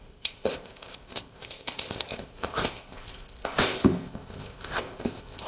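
Cardboard product box being opened by hand: a knife cuts through the seal tape, then short scrapes and taps of cardboard and a longer tearing rustle about three and a half seconds in.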